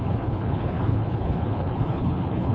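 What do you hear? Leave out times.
Steady tyre and engine noise of a car cruising at highway speed, heard from inside the cabin as a low, even drone.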